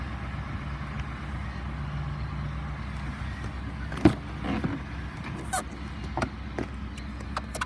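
A hand working the exterior door handle of a 2018 Ford F-150, giving a loud latch click about four seconds in and then several more clicks and knocks, with a quick cluster near the end. A steady low rumble runs underneath.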